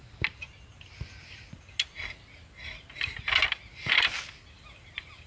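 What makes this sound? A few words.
shotgun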